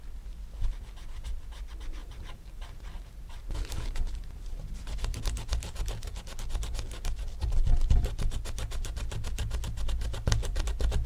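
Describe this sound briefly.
Rapid back-and-forth rubbing strokes on metal, a watch case or bracelet being polished by hand, with a few brief pauses.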